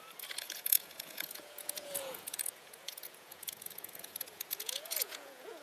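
Scattered small clicks and rattles of hand work: a screwdriver being used and a plastic cable drag chain being handled and moved.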